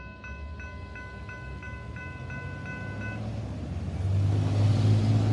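Railroad crossing bell ringing about three strikes a second as the crossing gates lift after the train has passed; it stops about three seconds in, once the gates are up. Then a low, steady vehicle engine drone grows loud as a pickup truck drives over the crossing close by.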